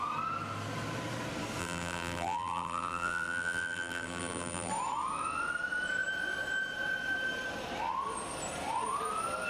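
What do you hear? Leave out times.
FDNY fire apparatus sirens on a turnout.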